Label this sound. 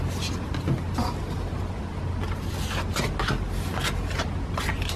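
pen writing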